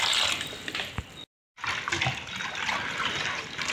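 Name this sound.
running water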